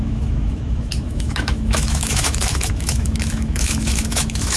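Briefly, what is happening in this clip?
Thin plastic toy bags crinkling and rustling, with small clicks of hard plastic toys being handled.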